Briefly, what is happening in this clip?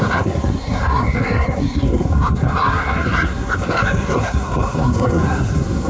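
A flock of Canada geese calling in flight, many honks overlapping, over a low rumbling noise.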